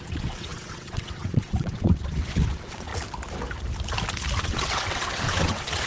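Water pouring and splashing as a hand scoop net full of galunggong (round scad) is lifted dripping out of the fish-packed net and emptied, growing louder and steadier in the second half, with a few low thumps before it.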